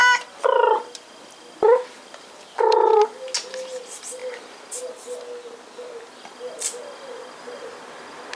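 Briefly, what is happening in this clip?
Domestic cats meowing over and over, about ten meows in quick succession.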